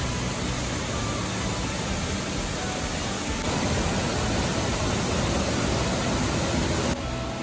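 Waterfalls pouring into a lake: a steady, dense rush of falling water. It gets a little louder about three and a half seconds in and drops to a quieter flow of water about six and a half seconds in.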